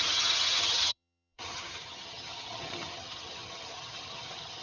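Marinated pork steak slices sizzling as they pan-fry in hot oil, a steady hiss. It cuts out abruptly for half a second about a second in, then comes back quieter.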